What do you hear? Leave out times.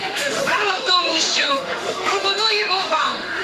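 Several voices talking over one another: the chatter of guests at banquet tables in a large hall.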